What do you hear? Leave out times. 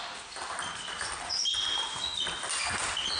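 Table tennis rally.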